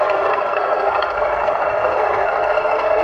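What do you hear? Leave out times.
DCC sound decoder in a model diesel locomotive playing a diesel engine running sound through its small onboard speaker, steady as the train draws away.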